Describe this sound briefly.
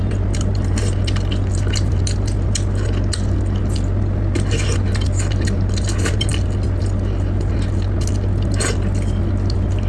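Close-up eating sounds: chopsticks clicking on a plate and picking at braised crucian carp, with wet mouth sounds of chewing, in many short sharp clicks throughout. A steady low hum runs underneath.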